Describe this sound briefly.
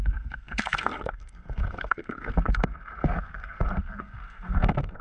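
Underwater camera being moved and lowered on its line.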